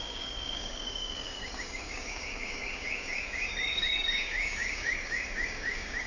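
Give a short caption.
Several birds calling and singing over a steady background hiss.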